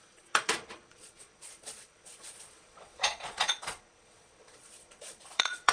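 Stainless steel colander and pot knocked and set down on a stone counter, with a few separate metal knocks and clatters. Near the end, ceramic bowls clink as they are set down beside it.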